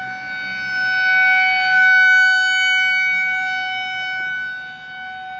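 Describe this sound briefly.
Federal Signal 2001-SRN DC-powered electromechanical warning siren sounding a loud, high-pitched steady tone during a siren test.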